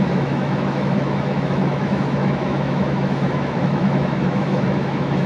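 Steady low machine hum over an even hiss, unchanging throughout.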